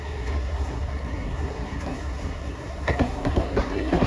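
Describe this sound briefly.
A Hiroshima Electric Railway 'Green Liner' articulated tram runs past.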